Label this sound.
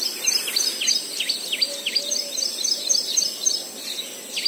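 bird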